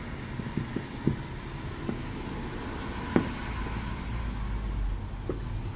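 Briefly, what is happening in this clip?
A few faint small clicks and taps of a dowel and pliers working a photo-etched brass part on a silicone mat.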